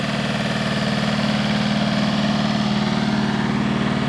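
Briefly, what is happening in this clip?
Mini crawler tractor's 954 cc two-cylinder diesel engine running steadily under load, driving a Zanon TML 115 flail mower that is cutting through weeds and brush.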